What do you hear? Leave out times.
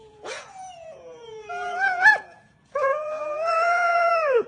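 Huskies howling: a series of long pitched howls, some held level and some rising or falling, with two voices overlapping at times.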